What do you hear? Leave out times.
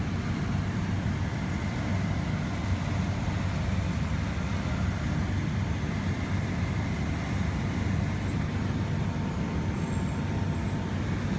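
Textile-waste recycling line (openers, cleaners and carding rolls, 1300 mm wide) running with a steady, deep mechanical rumble and a faint hum.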